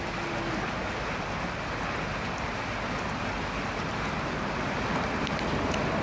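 Steady rushing of the swollen Bruche river running high past a stone bridge pier. A low steady hum drops out about half a second in.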